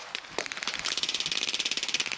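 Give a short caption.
Heavy, rapid blank gunfire from WWII-era rifles and automatic weapons: many overlapping shots and bursts.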